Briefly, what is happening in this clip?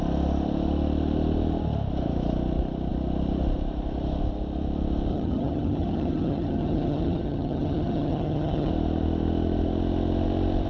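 Motorcycle engine heard from the rider's seat while riding in traffic. Its pitch rises as it accelerates and drops back several times.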